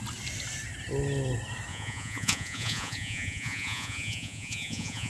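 Shallow muddy water splashing and sloshing as large fish are grabbed by hand, with small birds chirping repeatedly in the background.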